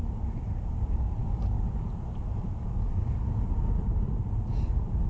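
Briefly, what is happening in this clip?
Strong wind buffeting the camera microphone: a loud, unsteady low rumble.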